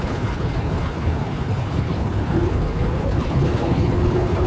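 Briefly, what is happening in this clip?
Inside the cabin of a 2006 New Flyer electric trolleybus in service: steady road and rolling noise, with faint motor whine that rises and falls in pitch.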